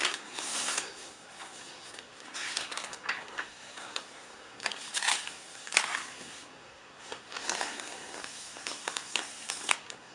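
Newspaper pages rustling and crinkling as a page is turned and handled, in a string of papery bursts with small crackles that die away near the end.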